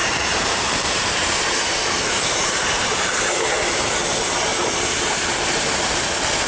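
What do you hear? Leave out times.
Eastwood 60-amp plasma cutter's torch, on a CNC table, cutting metal plate.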